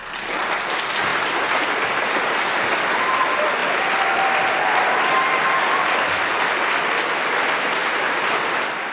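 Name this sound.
applause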